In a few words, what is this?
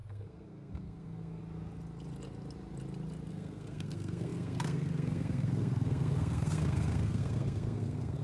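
pouring liquid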